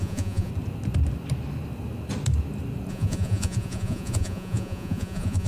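Typing on a laptop keyboard: scattered keystrokes with a few louder key taps.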